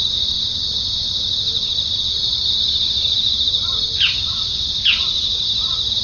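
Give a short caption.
A steady, high-pitched insect drone with birds calling over it.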